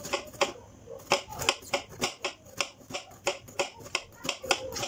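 Knife slicing a bitter gourd into thin rounds on a cutting board: faint, quick taps of the blade on the board, about three a second.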